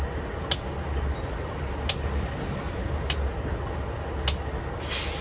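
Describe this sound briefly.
Diesel freight train passing.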